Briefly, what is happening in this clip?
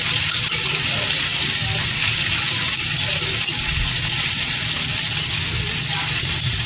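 A whisk stirring gravy as it simmers and reduces in a pot: a steady hiss with scattered sharp clicks.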